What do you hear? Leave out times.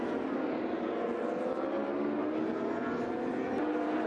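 Endurance racing superbike engines revving hard, several at once, their pitch climbing through each gear and dropping back at shifts and on braking as the bikes race past.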